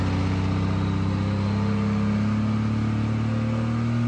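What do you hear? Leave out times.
Built diesel Cummins engine in a lifted Dodge Ram 2500 pulling hard.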